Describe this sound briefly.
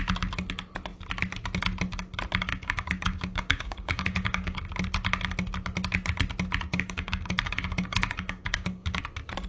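Typing on a GMMK TKL mechanical keyboard with Drop Halo Clear tactile switches.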